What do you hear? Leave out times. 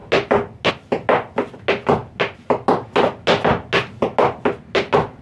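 Argentine zapateo footwork in boots.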